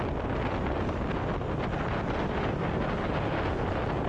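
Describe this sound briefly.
Wind rushing over the microphone of a riding motorcycle, over the steady sound of its engine and tyres on the road.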